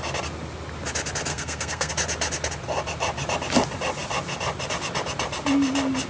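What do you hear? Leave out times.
Sharpie marker scratching faintly across sketchbook paper in rapid, even back-and-forth strokes as a section of a drawing is colored in solid black.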